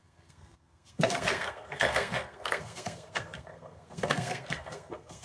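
Plastic balls rattling and clattering around the tracks of a tiered ball-track cat toy as a cat bats at it, in irregular bursts that start about a second in.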